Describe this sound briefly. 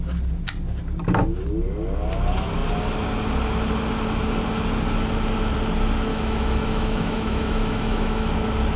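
Two sharp clicks.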